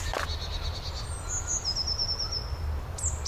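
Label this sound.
footsteps, birds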